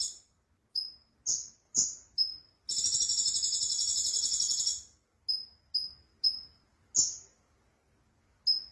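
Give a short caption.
Caged songbird singing.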